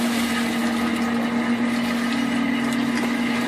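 Fishing boat's engine running with a steady, unchanging hum.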